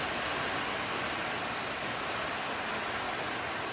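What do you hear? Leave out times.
Torrential rain pouring down steadily.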